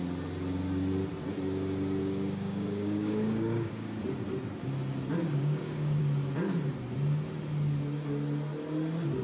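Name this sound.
motorcycle engine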